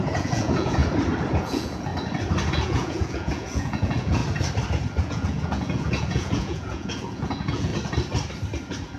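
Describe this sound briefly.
Freight cars of a long mixed freight train rolling past: boxcars, tank cars and covered hoppers, their wheels clacking steadily over the rail joints.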